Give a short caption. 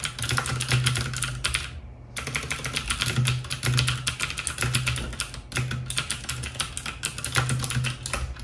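Fast, continuous typing on a WASD Code 87-key mechanical keyboard with clicky Cherry MX Blue switches: a dense stream of sharp key clicks with a few brief pauses.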